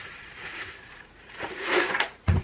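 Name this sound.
pouring grain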